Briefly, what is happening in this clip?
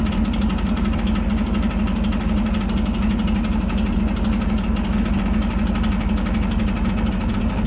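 WWII German military vehicle engine ticking over steadily.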